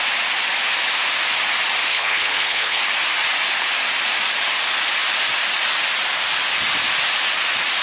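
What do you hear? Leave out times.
Waterfall water rushing.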